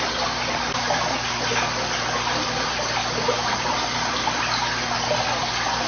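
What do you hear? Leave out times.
Aquarium aeration: streams of air bubbles rising and bubbling steadily through the tank water, with a faint low hum underneath.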